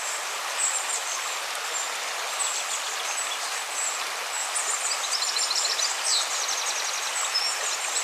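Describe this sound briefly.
A shallow rocky stream running steadily.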